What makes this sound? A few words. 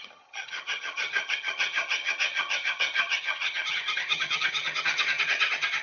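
file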